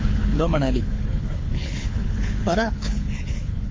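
Steady low rumble of a bus engine heard inside the passenger cabin, with brief voices over it.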